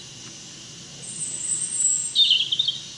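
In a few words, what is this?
boat engine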